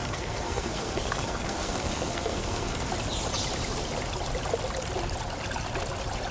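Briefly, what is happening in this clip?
Steady rushing noise of running water, like a stream, with a few brief high chirps.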